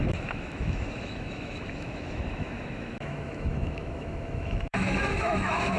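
Soft, steady wind and water noise from a foam float on calm sea water. About four and a half seconds in, it cuts abruptly to a louder crowd scene with voices.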